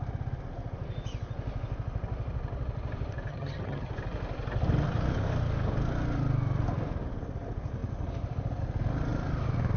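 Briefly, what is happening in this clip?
Yamaha R15 V3's single-cylinder engine running at low speed on a dirt track, with an even low pulse.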